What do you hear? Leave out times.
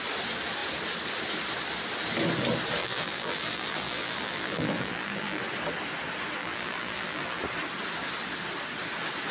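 Steady rain hiss, with scattered knocks and scrapes of a wooden cooking stick against a metal pot as stiff ugali is stirred and pressed.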